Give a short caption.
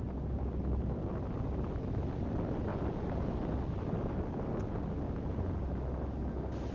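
Steady, low rushing roar of wind, heaviest in the deep bass.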